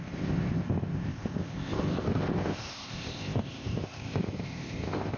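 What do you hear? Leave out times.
Sport motorcycle engine revving, its pitch rising and falling again and again under throttle during stunt riding such as wheelies.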